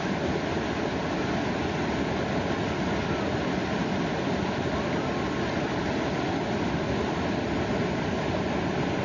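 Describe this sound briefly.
Waterfall: a loud, steady rush of falling water with no breaks or changes.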